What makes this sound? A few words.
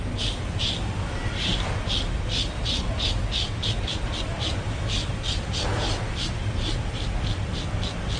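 knife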